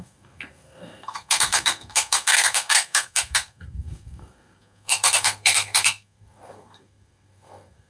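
Retractable tape measure being pulled out, a fast run of ratcheting clicks for about two seconds, then a second, shorter run about halfway through.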